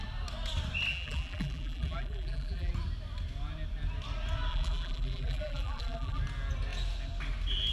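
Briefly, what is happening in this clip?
Indoor volleyball play on a hardwood gym floor: sharp thumps of the ball being hit and landing, brief high squeaks of sneakers on the court, and players' voices calling out over the low hum of a large hall.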